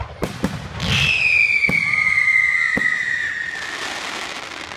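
Whistling consumer fireworks: a few sharp bangs, then a loud whistle starting about a second in that slides slowly down in pitch for nearly three seconds, with two cracks over it. The whistle gives way to a hiss near the end as the stars burst.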